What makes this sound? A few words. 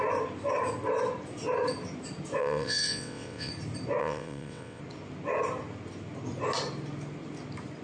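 animal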